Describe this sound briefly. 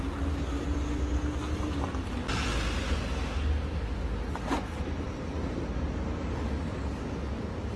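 Cars driving through a deep water-filled pothole in a street: steady engine and tyre noise.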